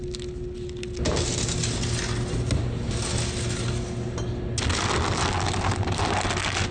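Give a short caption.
Pastry dough being cut with a steel ring cutter and peeled off baking paper on a steel worktable: scattered clicks and knocks of metal on steel.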